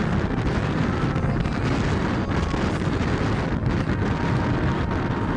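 Wind rushing over the microphone of a moving motorcycle: a loud, steady rumble.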